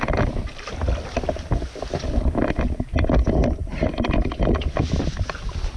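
Irregular splashing, knocks and rustling as a hooked bowfin is brought out of the water and handled on a wooden dock.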